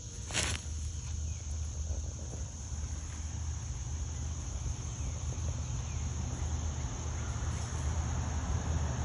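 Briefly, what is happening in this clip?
Steady high-pitched chorus of insects such as crickets, in two unbroken layers, over a low rumble.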